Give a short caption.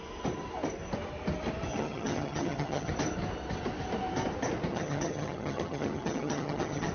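New York City Subway 7 train of R188 cars passing on the steel elevated structure: dense clatter of wheels on the rails.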